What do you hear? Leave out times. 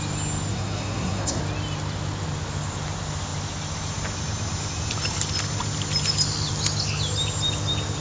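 Outdoor pond-side ambience.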